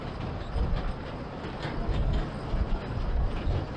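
Kurobe Gorge Railway's narrow-gauge trolley train running, heard from inside its open-sided car: a steady rumble of wheels on the rails with irregular low clattering thumps.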